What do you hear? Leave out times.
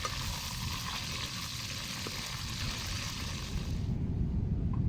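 Fish pieces frying in hot oil in an aluminium pot over a wood fire: a steady sizzle, with a metal spoon stirring them and ticking against the pot.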